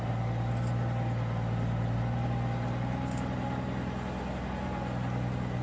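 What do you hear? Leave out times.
Kenworth C500 truck's diesel engine running under load while driving, heard from inside the cab, its note rising and falling with the throttle.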